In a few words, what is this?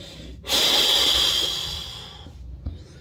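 breathing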